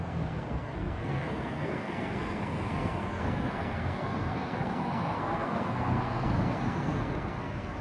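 City street traffic noise: a steady wash of passing cars, swelling a little around the middle.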